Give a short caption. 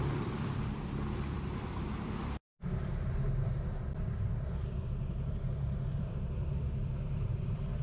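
Suzuki 300 outboard motor running steadily under way.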